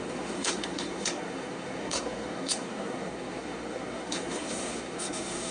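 Light, scattered clicks and ticks of a sticker being handled and pressed onto a paper planner page with fingers and a small metal tool, over a faint steady hum. There are about eight short ticks, bunched in the first three seconds and again near the end.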